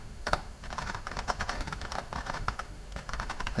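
Typing on a computer keyboard: a quick, irregular run of key clicks as lines of code are entered.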